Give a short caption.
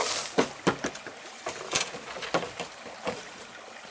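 Machete cutting a green bamboo pole: a few sharp chopping knocks.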